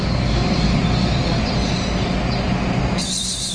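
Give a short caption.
Steady low mechanical hum and rumble.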